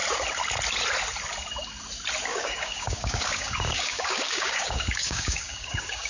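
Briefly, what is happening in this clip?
Shallow, muddy water splashing and sloshing as hands grope under the surface and legs wade through it, over the trickle of a small flowing stream, with irregular splashes throughout.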